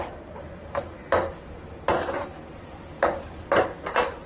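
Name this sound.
spatula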